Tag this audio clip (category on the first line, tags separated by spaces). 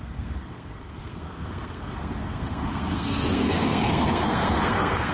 Sound effects > Vehicles
car engine vehicle